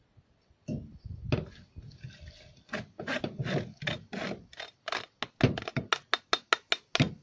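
Metal spoon scraping and knocking against a wire-mesh strainer held over a clay mortar, working boiled ingredients out into the mortar. It is a rapid run of short clacks and scrapes, about three or four a second, starting about half a second in and stopping shortly before the end.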